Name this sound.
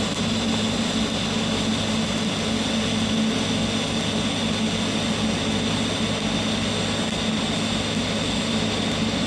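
welding arc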